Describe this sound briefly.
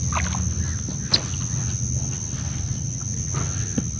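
Insects chirring in a steady high-pitched drone, with a few faint knocks and rustles from handling fishing gear.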